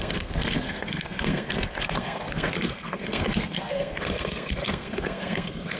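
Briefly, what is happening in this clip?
Footsteps tramping through forest undergrowth, with brush rustling and twigs snapping.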